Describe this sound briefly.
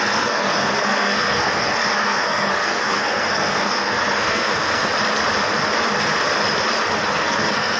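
Textile mill machinery of a powerloom shed running: a steady, dense mechanical clatter with no pauses.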